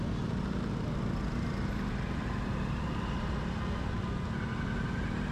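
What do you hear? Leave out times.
Riding a motorbike through heavy city traffic: a steady engine hum under a constant rush of wind and road noise.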